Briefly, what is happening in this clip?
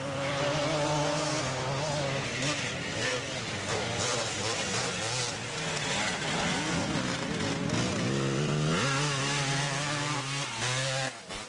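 Several vintage twinshock motocross bikes racing through a corner, their engines revving hard, with the pitch rising and falling as the riders shut off and accelerate.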